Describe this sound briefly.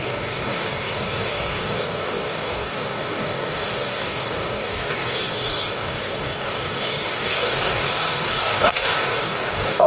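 A single sharp click of a three wood striking a golf ball off the tee, over a quiet outdoor background.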